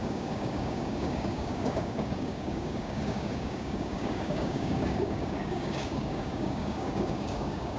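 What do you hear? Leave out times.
Train car running along the rails, heard from inside: a steady rumble with a faint steady whine and scattered clicks from the track.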